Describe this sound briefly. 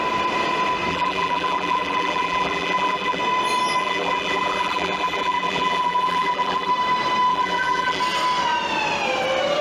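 R142A subway train pulling into an underground station and braking to a stop.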